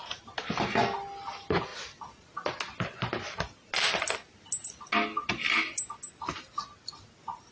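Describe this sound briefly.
Irregular clicks and knocks of clear plastic steamer baskets and a utensil being handled as steamed wontons are moved on the perforated tray.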